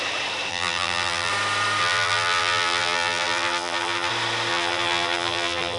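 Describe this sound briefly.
Engine of a car being driven on a road, running steadily with a low hum whose pitch rises in slow sweeps as it gathers speed.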